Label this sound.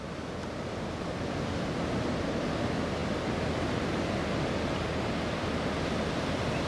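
jet engine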